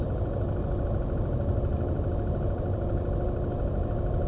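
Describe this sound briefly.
Boat's outboard motor idling at trolling speed: a steady, unbroken engine drone with a low rumble.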